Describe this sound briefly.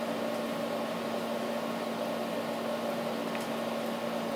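Steady hum of a running machine, with a low drone and a higher whine held at fixed pitch.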